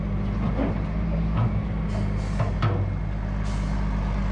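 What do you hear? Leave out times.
Wheel loader's diesel engine running under load while towing a heavy trailer, its pitch rising and falling several times as the throttle changes.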